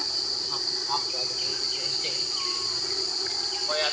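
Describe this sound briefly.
A faint, steady chorus of insects.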